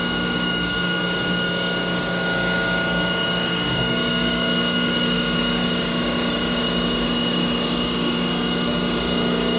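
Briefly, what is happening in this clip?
CNC machining center spindle running with a steady, multi-toned whine as an end mill cuts a white plastic block.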